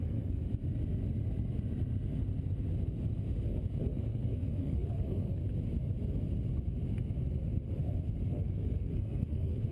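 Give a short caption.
Many motorcycle engines idling and pulling away slowly at low revs, a steady deep rumble.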